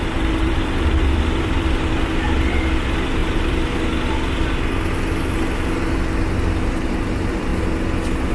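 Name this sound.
engine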